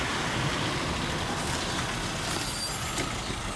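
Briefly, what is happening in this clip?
Car engine revving as the car pulls away.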